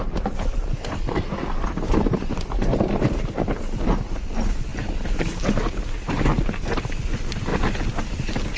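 Mountain bike riding down a rough trail: wind buffeting the microphone over a steady rumble of tyres on the ground and frequent knocks and rattles from the bike jolting over bumps.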